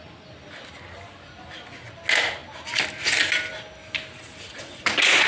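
Celurit blade drawn from its leather sheath: a sharp click about two seconds in, then short scraping rustles of steel against leather, and a louder half-second scrape about five seconds in.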